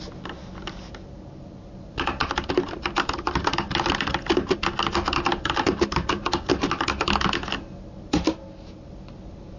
Recorded with my phone (op5t). Used the sound for my own video uploading in case it can be to use for someone out there. Typing speed around 70-80 wpm if I had to guess.
Keyboard is a Corsair K70 (2016 edition).